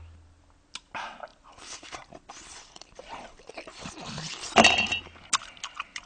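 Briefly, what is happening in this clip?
Close-miked eating of braised beef short ribs: chopsticks clicking against the pan.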